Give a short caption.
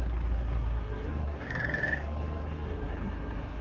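A vehicle's engine running steadily at low revs, the car creeping along in reverse.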